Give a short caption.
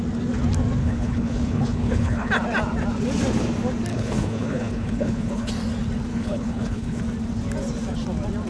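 Car engines idling steadily amid crowd chatter.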